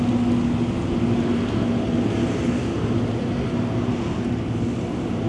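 Steady low drone of combine harvesters working in the distance, a few held engine tones over a light rushing haze.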